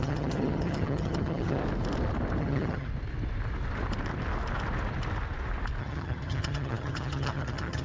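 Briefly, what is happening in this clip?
Wind rumble on the microphone and a knobbly bike tyre crunching over gravel as the bike is ridden fast along a track.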